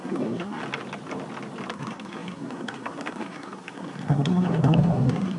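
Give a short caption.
Steady rain with drops ticking on a hard surface close by, and rolling thunder from a big lightning strike.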